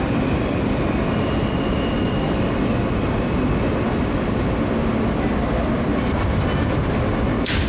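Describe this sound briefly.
New York City subway car interior as the train rumbles steadily and slows into a station.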